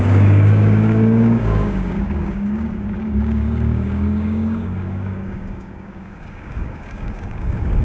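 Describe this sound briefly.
1972 Intermeccanica Indra Spider's inline engine revving, its pitch climbing and falling several times over.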